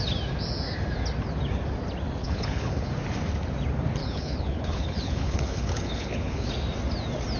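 Small birds chirping on and off, many short high notes that slide downward, over a steady low outdoor rumble.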